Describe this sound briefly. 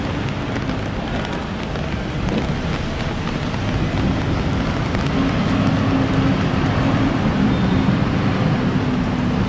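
Steady rain falling on wet paving and on an umbrella overhead.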